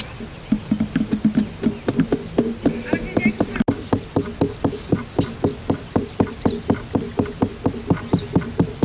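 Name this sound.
tapping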